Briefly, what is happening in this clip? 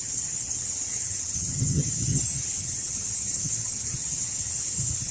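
Hands digging and pressing soil to plant a coffee seedling: a few soft, dull thumps.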